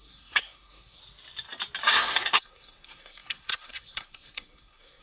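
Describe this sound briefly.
Workshop clatter from a trolley jack being set under a motorcycle and pumped to lift its front wheel off the ground: a run of metallic clicks and knocks.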